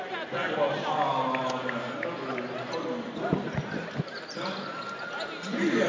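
A basketball bouncing a few times on a hardwood court about halfway through, short dull thumps against the chatter of voices in the gym.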